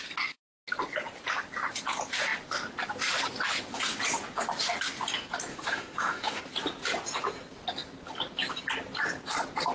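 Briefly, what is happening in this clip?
Dog lapping water from a bowl.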